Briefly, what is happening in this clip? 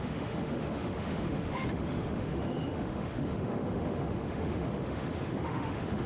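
Ocean surf breaking along a beach, with wind buffeting the microphone: a steady, even rush of noise throughout.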